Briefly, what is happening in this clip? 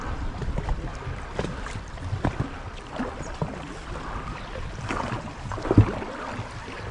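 A raft being rowed along a river: oars dipping and splashing.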